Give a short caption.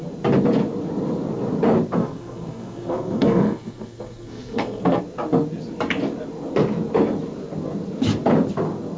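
Pool balls clacking on a bar-size pool table: sharp ball-on-ball hits and knocks.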